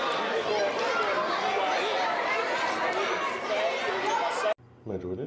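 Crowd chatter: many voices talking at once, echoing in a large hall. It cuts off abruptly near the end, giving way to a quiet room with a low hum and one short voice sound that falls in pitch.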